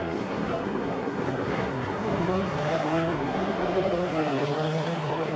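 A pack of racing motorcycles pulling hard through a corner, several small engines running high at once with their pitches wavering as the riders work the throttles.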